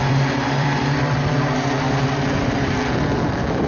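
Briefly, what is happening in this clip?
DJI S800 hexacopter's six Tiger MN4014 320KV brushless motors spinning 15-inch propellers.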